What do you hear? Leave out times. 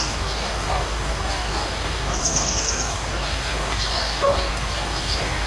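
Wild birds calling over a steady hiss.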